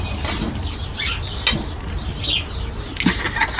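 Small birds chirping in the background. There is a sharp click about one and a half seconds in and a quick run of clicks near the end.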